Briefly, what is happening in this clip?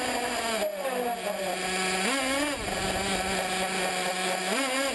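Radio-controlled car's motor running close to the microphone, its pitch sweeping up and falling back many times as the throttle is worked, and settling to a steady tone between bursts.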